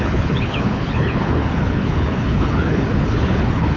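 Ocean waves rolling in on the beach, a steady noise heaviest in the low range. A few faint, short high chirps come about half a second to a second in.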